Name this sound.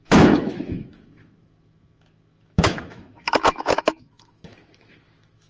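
rifle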